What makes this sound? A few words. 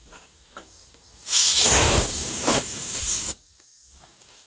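air line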